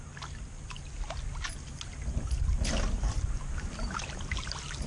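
A hooked fish splashing at the water's surface beside a canoe as it is grabbed and landed by hand, with scattered small splashes and a louder splash about three seconds in, over a steady low rumble.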